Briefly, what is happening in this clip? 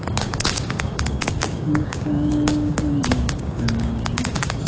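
Wood campfire crackling, with a dense, irregular run of sharp pops and cracks as the burning wood throws sparks.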